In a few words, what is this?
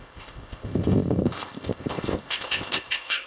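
footsteps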